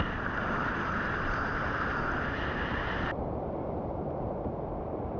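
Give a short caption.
Rushing whitewater of a steep creek, a loud steady rush heard from the kayak, with paddle strokes in the water.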